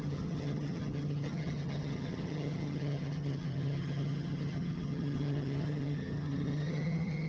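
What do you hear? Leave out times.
Race car engine running hard, heard continuously.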